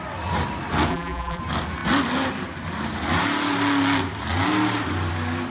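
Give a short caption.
Monster truck engine revving up and falling back several times as the truck drives over the dirt, with sharp bangs mixed in.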